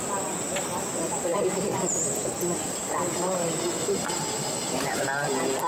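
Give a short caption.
Steady high-pitched drone of insects, such as crickets or cicadas, with faint short snatches of voice now and then.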